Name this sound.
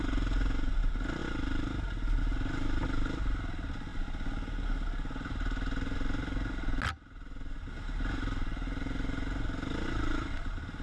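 dirt bike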